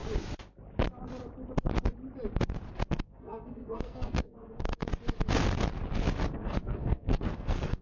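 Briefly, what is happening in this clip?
A man giving a speech in Bengali into a handheld microphone. The sound is loud and rough.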